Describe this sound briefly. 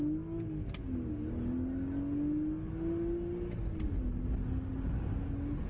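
BMW N52 3.0-litre straight-six, heard from inside the cabin, revved hard through the gears: the engine note climbs and drops back at each upshift, in two pulls with a stretch of low road rumble between them.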